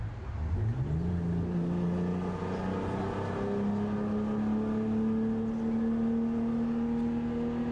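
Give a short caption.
Toyota Cressida's straight-six engine, running on vegetable oil as its engine oil, heard from inside the cabin.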